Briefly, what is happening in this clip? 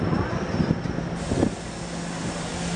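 An NJ Transit Multilevel coach train rolls slowly along the platform, its wheels clattering over the rails with a steady low hum underneath.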